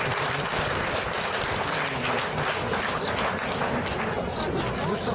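Crowd applauding steadily, a dense run of many hands clapping.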